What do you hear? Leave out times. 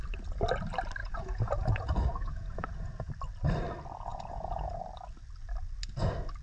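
Underwater sound.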